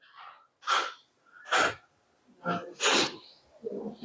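Four short explosive bursts of breath from a man close to a handheld microphone, roughly a second apart, the last the loudest.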